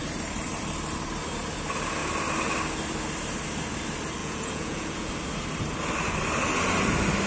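Steady background noise of an industrial truck yard, a low vehicle-engine hum under a hiss. It grows a little louder about five and a half seconds in.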